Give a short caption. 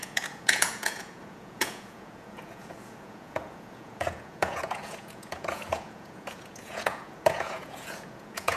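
Kitchen utensils clicking and clinking against dishes.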